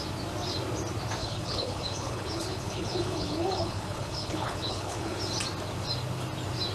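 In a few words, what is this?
bird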